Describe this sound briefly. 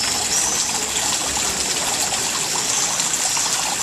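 Water running along a stone irrigation channel and trickling into the flooded basins around the courtyard's orange trees, a steady, even rushing.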